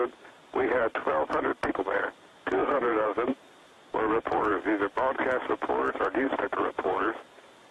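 Speech only: a man talking over a telephone line, the voice thin and cut off above the mid-range.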